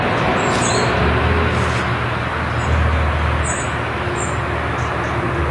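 Lakeside outdoor ambience: a steady background hiss over a low rumble, with several brief high bird chirps scattered through. It cuts off abruptly just before the end.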